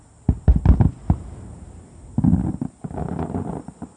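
Aerial firework shells bursting: a quick run of about five sharp booms within a second, followed by a longer, rougher stretch of rumbling noise about two and a half seconds in.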